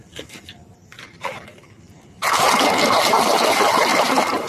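A few light clicks of plastic toys being handled, then about two and a half seconds in, a hand starts sloshing and scrubbing in a tub of foamy soap water.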